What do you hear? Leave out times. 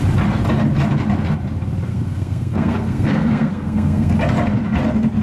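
Heavy diesel engine of a Sumitomo SH200 excavator running under load, with scooter engines passing and irregular clatter and knocks of broken asphalt being dug and dropped.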